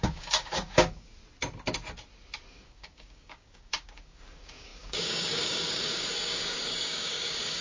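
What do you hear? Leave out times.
Angle grinder with a cutting disc slicing through a steel repair strip, throwing sparks, with a wavering whine.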